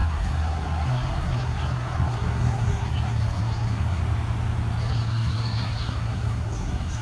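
Small songbirds chirping and whistling in short scattered calls, with a longer trill about halfway through, over a steady low rumble.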